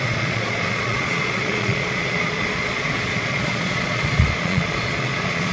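Steady rushing air noise with a faint high whine held throughout, like a spray booth's ventilation fan running.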